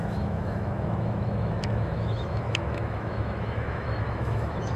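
Outdoor suburban ambience: a steady low engine hum, with faint bird chirps and two sharp clicks near the middle.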